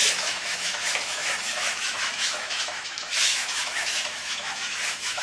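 Whiteboard eraser wiping across a whiteboard in quick back-and-forth strokes, a dry rubbing swish, heaviest at the start and again about halfway through.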